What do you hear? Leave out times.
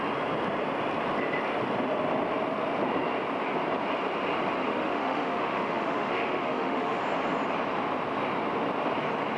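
Metro train, an 81-760/761 'Oka', heard from inside the car while it runs through the tunnel between stations: a steady rushing din of wheels on rails.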